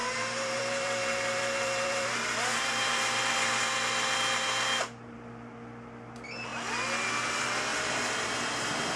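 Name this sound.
drill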